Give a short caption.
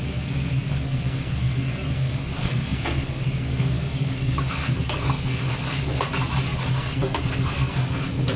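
Long steel ladle stirring and scraping thick paneer masala gravy around a metal frying pan, with the gravy sizzling, and a few sharper clinks of the ladle against the pan. A steady low hum runs underneath.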